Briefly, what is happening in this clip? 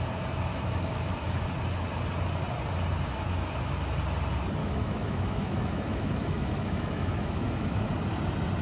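School bus engine running at idle as the bus creeps through a car wash tunnel, under the steady noise of the car wash equipment.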